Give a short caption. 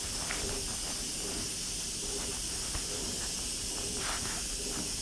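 Pressure cooker venting steam in a steady hiss, with faint scattered clicks and rustles of mittened hands working a citrus peeler into an orange's peel.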